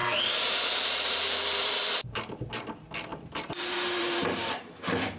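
Installation tools at work: a motor-driven tool spins up with a rising whine and runs for about two seconds, then stops suddenly. A string of clicks and knocks follows, then a second, shorter run of tool noise near the end.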